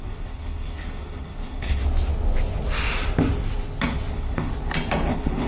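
A wrench working the set screw on a garage door torsion spring's winding cone, loosening it: a few sharp metal clicks with some scraping between them, starting about two seconds in.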